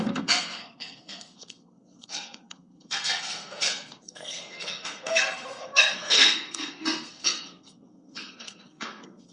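Irregular clattering and clinking of small hard objects being handled, in uneven bursts with brief pauses.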